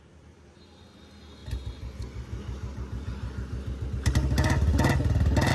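Royal Enfield Bullet 350 single-cylinder engine with an aftermarket silencer firing up about one and a half seconds in and idling with an even low thump, then revved harder and louder from about four seconds in.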